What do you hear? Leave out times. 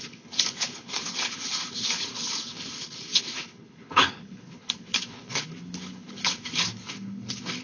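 Swiss chard leaves being torn and stripped off their red stems by hand: a run of crisp tearing and crackling.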